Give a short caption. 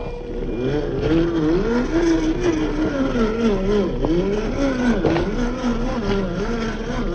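A 1:10 scale Reely Free Men RC rock crawler's electric motor and gears whining as it crawls over rocks, the pitch rising and falling over and over with the throttle.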